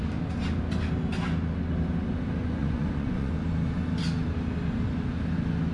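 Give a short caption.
A metal scoop clinking and scraping against a large steel cooking pot of Bukhari rice as it is mixed.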